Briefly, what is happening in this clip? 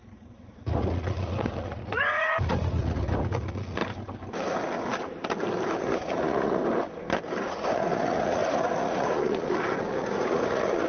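Skateboard wheels rolling over rough asphalt, a steady gritty rumble with a few sharp clacks of the board along the way.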